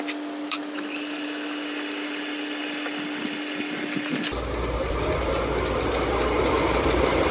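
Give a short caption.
Wood lathe spinning a large, unbalanced, bark-covered birch log.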